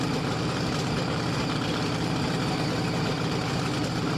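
BIGFOOT monster truck's engine idling steadily, a loud even running with no revving.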